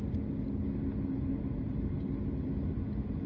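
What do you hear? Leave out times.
Steady hum of an airliner's jet engines idling, heard inside the cabin while the aircraft stands still on the ground, with a few low tones held throughout.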